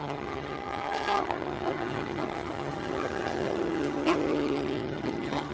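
Several GT race car engines heard together from trackside as the cars pass through the esses. One engine note climbs and breaks off about a second in. Later another falls steadily over about three seconds. A few short sharp cracks come at the breaks in the engine notes.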